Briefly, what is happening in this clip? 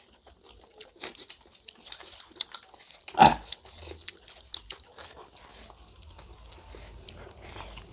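Close-miked eating sounds: chewing, wet mouth clicks and smacking as two people eat rice and smoked pork with bamboo shoot by hand, with a few louder sharp bites.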